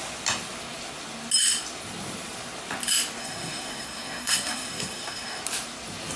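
Kitchen utensils and dishware clinking as they are handled: about half a dozen light clinks and knocks, the loudest a short ringing clink just under one and a half seconds in.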